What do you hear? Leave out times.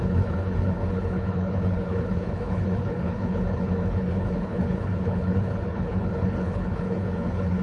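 A steady low mechanical hum: a constant drone with several fixed tones, unchanging throughout.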